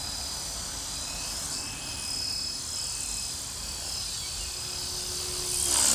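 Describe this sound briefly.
E-flite Blade 400 electric RC helicopter spooling up from rest.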